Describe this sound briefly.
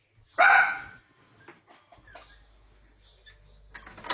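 A dog barking.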